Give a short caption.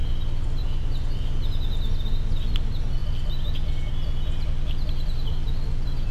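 Trail camera recording at night: a steady low hum and hiss from the camera, with many faint, short, high chirping calls from the woods.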